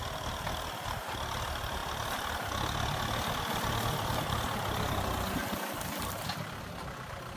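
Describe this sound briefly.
Kubota M6040SU tractor's diesel engine running steadily as it pulls a disc plow.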